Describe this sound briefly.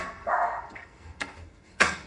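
A dog barking.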